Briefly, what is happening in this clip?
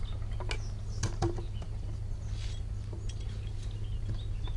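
Hammer striking a bamboo frame.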